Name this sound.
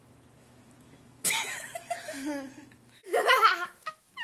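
laughter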